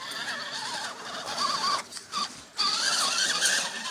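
Electric motor and gear train of a radio-controlled rock crawler whining, the pitch wavering up and down with short throttle inputs. It drops out briefly a little after two seconds in, then whines again.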